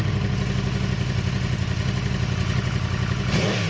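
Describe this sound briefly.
2009 Yamaha R1's inline-four engine being started.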